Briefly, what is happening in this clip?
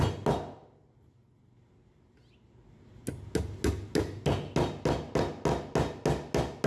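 Claw hammer driving nails into pine boards.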